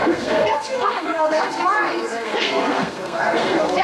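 Several people talking at once in a room: overlapping party chatter with no single voice clear.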